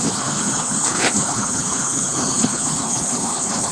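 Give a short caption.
Propane camp-stove burner hissing steadily under full flame, with a few light metallic clicks and knocks as the tin is lifted off the burner and handled.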